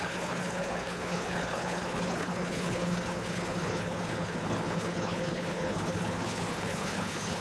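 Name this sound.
snowplough engine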